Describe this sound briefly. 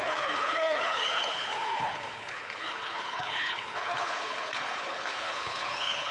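Crowd in a large indoor volleyball hall between rallies.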